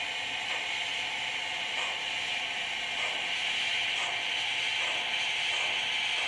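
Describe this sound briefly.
Steam sound from the Loksound 5 decoder in an HO-scale SAR GMAM Garratt model, played through its small onboard speakers.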